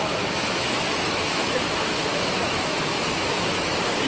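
Torrential rain pouring down: a loud, steady, dense hiss that doesn't let up.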